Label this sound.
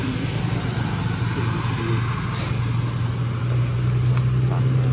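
vehicle engine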